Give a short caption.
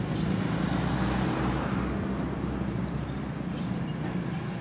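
Street traffic fading in: several vehicles pass one after another, each swelling and fading, over a steady low engine hum.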